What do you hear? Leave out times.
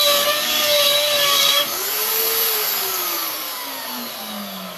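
Plunge router cutting plywood: after two short handling noises.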